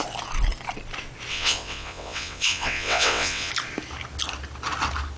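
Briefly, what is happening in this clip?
A person chewing food close to the microphone.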